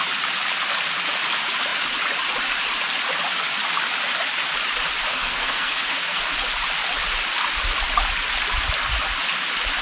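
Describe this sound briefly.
A small forest stream running steadily.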